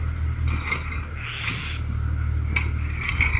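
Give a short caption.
Metal rake tines scraping and dragging through dry, stony soil in repeated strokes, as sown coriander seed is raked into the seedbed.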